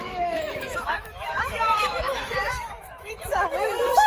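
Several people chatting and calling out at once, an outdoor group babble with no single clear speaker.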